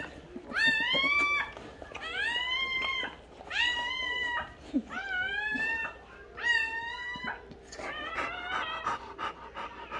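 Newborn puppy crying: six high-pitched cries of about a second each, each rising then holding, repeated every second or so. Near the end they give way to quick panting from the whelping mother dog.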